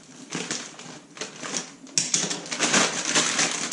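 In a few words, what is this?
spoon stirring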